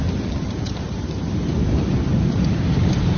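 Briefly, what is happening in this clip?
Torrential thunderstorm rain.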